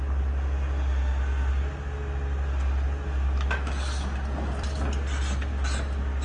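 Doosan DX140 crawler excavator running with a steady deep diesel drone. From about halfway in, its steel tracks clank and scrape as it drives forward.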